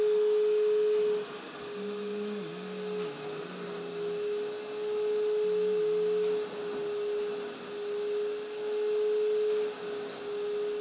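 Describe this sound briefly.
Canister vacuum cleaner running with a steady, loud motor whine, its level swelling and dipping as the upholstery nozzle is worked over fabric sofa cushions.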